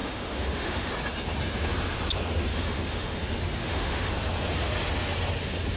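Steady rushing drone of an airplane flying overhead, with a heavy low rumble underneath. A brief high chirp sounds about two seconds in.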